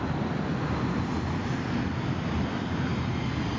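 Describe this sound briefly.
Electric passenger train rolling across a railway overpass, a steady rumble mixed with street traffic running underneath.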